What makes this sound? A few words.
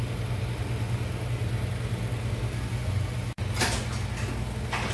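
kitchen utensils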